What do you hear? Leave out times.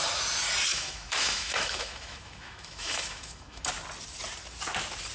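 Paper backing being peeled off a vinyl wrap graphic and handled.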